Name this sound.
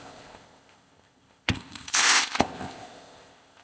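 firework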